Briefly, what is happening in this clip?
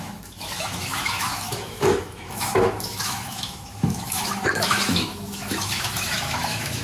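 Tap water running into a steel bowl in a sink while raw chicken pieces are rubbed and washed by hand, with splashing.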